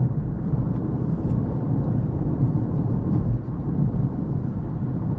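Steady low road and engine noise of a car being driven, heard from inside the cabin.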